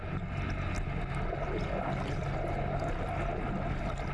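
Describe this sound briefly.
A trolling boat's engine and propeller, heard underwater as a steady hum, with water rushing and bubbling past the towed camera and scattered small clicks.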